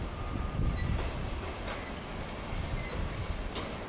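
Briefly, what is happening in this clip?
Wind buffeting the microphone over the steady wash of breaking ocean surf.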